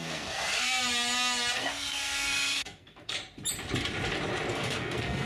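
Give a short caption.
Corded oscillating multi-tool running with a steady whine as it cuts into pine boards.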